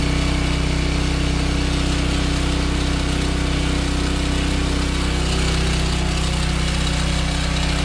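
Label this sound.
diesel generator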